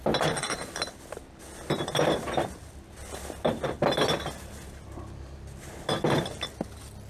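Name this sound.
glass bottles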